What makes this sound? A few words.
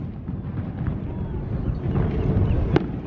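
fireworks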